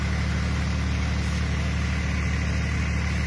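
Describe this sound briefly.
An engine running steadily at constant speed: a low, even drone with a thin steady whine above it.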